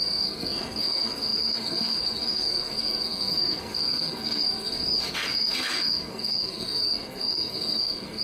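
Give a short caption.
A cricket chirps steadily throughout with a high, pulsing tone.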